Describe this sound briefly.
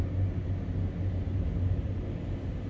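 Inside a CAF Urbos 100 light rail tram running along the street.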